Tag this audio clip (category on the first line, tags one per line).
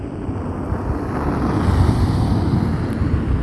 Sound effects > Vehicles
car
engine
vehicle